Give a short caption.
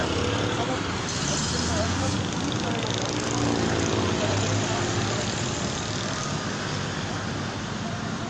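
City road traffic noise with indistinct voices nearby.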